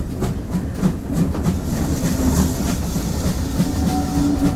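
GWR Collett Goods 0-6-0 steam locomotive running along the line: a steady low rumble with a rapid, rhythmic clicking and a brief hiss near the middle.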